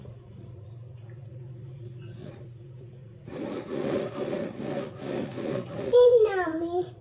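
Dry spiral pasta rustling and rattling in a glass bowl as a toddler's hands stir through it, starting about three and a half seconds in after a low steady hum. Near the end a small child's voice calls out twice, gliding in pitch.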